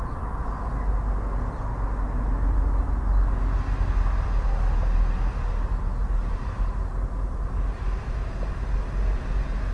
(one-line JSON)
{"title": "Gonville Avenue, Gonville, Whanganui, New Zealand - Garden birds and traffic", "date": "2020-04-23 12:30:00", "description": "The sounds of bird life, neighbours household life, and industrial traffic passing by an urban New Zealand garden that is close to a major industrial site access road. Sunny mild temperature day in late autumn that was 5 days before COVID-19 National alert level 4 drops to level 3. Under level 4 only essential businesses and essential travel outside your house were permitted. Whilst there has been a drop off in the number of vehicles using this particular road, it was slowly increasing as people return to workplaces or travelled during lunch breaks. Identifiable birds include Tui and Piwakawaka (NZ fantail). Traffic includes large stock trucks.", "latitude": "-39.95", "longitude": "175.04", "altitude": "10", "timezone": "Pacific/Auckland"}